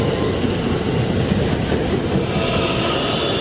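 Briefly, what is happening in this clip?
National Express Bombardier Talent 2 (class 442) electric multiple unit approaching and running in past the platform.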